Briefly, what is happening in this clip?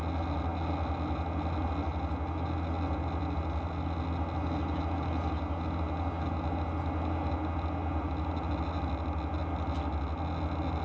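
Steady, deep in-flight cabin noise of a Boeing 737-800 heard from a window seat beside the wing: the even drone of its CFM56-7B turbofan engines and the rush of air past the fuselage.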